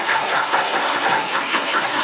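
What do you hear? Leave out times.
Two remote-controlled toy robot spiders walking across a table, their small battery motors and gears whirring steadily with a fast ticking patter.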